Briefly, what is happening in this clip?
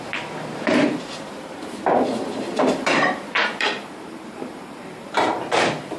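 Pool balls on a coin-operated pub pool table: the cue striking the cue ball, balls clacking together and off the cushions, and potted balls dropping into the pockets. A string of sharp knocks and clacks, some in quick pairs.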